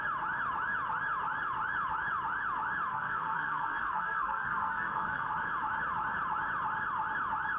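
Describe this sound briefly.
Magirus aerial ladder fire truck's siren sounding a rapid, continuous yelp.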